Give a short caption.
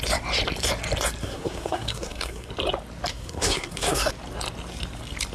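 Close-miked eating sounds: wet biting, chewing and crunching as a sauce-covered piece of braised meat is torn apart and eaten, in a dense run of irregular clicks and crackles.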